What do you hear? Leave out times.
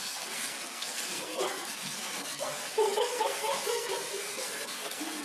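Water pouring from a bathtub faucet into a filling tub, a steady rush.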